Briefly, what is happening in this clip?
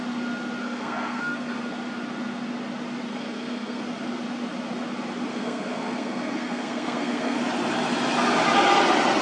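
Steady machinery engine hum: a constant low drone over a noisy rumble.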